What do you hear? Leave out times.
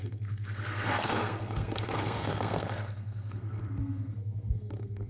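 Crunchy muesli clusters rattling and clinking as they are scooped with a metal spoon from the bag and poured into a ceramic bowl, with the bag rustling; the rattling comes in spells with brief pauses.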